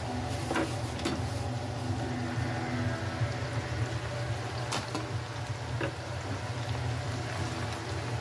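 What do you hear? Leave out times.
Leftover swimming crabs sizzling in oil in a wok as they are reheated and stirred with a plastic spatula. Several sharp clicks come from the shells knocking against the spatula and the wok.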